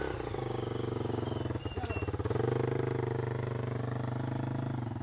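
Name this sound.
motorcycle engine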